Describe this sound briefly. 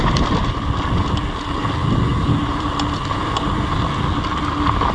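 Mountain bike ride down a dirt trail: wind buffeting the camera microphone over the noise of the bike rolling over the ground, with a steady hum underneath.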